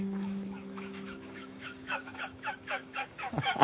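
A woman's laughter, starting about halfway through as quick, breathy pulses, four or five a second, that grow louder toward the end. A steady low tone sounds underneath during the first half.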